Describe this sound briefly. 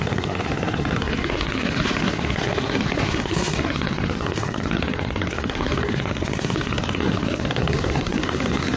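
Ryobi Ultra Power 1000 spinning reel cranked fast and steadily, a rapid continuous rattle of its gears, over the wash of surf.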